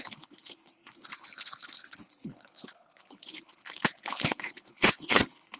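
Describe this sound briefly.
Foil trading-card packs crinkling and tearing as they are ripped open and the cards pulled out. Irregular bursts of crackling and rustling follow one another with brief pauses.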